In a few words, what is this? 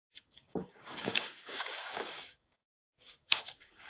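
paper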